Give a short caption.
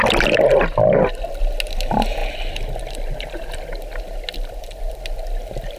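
Sea water heard underwater.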